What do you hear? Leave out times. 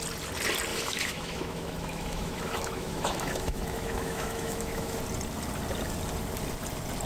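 Diesel fuel pouring steadily from a plastic jerry can into a fabric filter sock in a funnel, a continuous splashing pour as the fuel is pre-filtered before it goes into the boat's tank.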